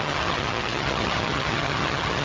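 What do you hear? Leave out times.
Fast-flowing mountain river rushing past, a steady unbroken wash of water noise with no change in level.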